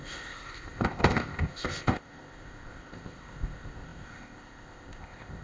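Skateboard knocking on asphalt: a sharp clack at the start and four more between about a half and two seconds in, then a steady rushing noise.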